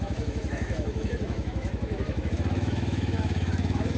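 A small engine idling with an even, rapid putter, a little stronger in the second half.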